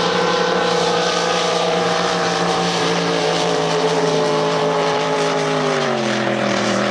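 Racing jet boat engines running flat out on a drag run. The engine note is loud and steady, then falls in pitch about six seconds in and stays lower.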